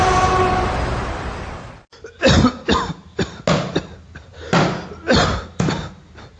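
A man coughing in a fit, about nine separate coughs over some five seconds, starting about two seconds in as a steady background hiss fades out.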